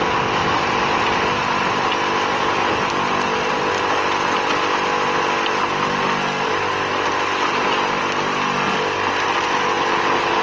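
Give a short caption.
Vibrating motor of a homemade compost sifter running steadily, shaking the sifter's screen as compost is poured through.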